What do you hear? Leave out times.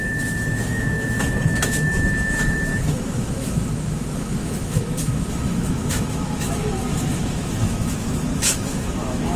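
Pesa Foxtrot tram's door-closing warning.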